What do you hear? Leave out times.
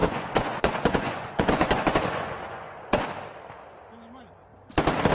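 Repeated bursts of automatic gunfire from Kalashnikov rifles and a tripod-mounted PKM machine gun. Short bursts come with gaps, and each dies away in a fading echo.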